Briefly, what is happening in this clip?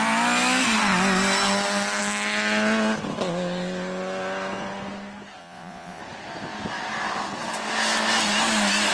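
Rally cars driven flat out one after another: petrol engines revving up and dropping off again and again through gear changes and corners.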